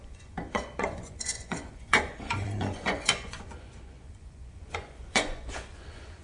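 Steel mounting bracket being handled and set into place on a tractor's steel frame: scattered metal clinks and clanks, more of them in the first half.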